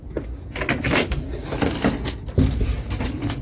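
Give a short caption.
A front door being handled and opened: scattered clicks and knocks from the latch and door.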